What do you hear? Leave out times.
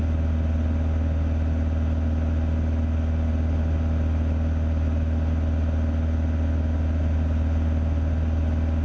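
Cessna 182's six-cylinder piston engine and propeller droning steadily in flight, heard inside the cabin as a loud, even, low hum with no change in pitch.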